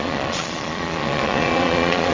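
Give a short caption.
Heavy railway track-maintenance machine working: its engine runs steadily under load.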